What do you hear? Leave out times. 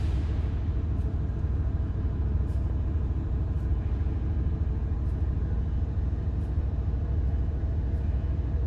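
Diesel locomotive engine idling close by, a steady deep drone.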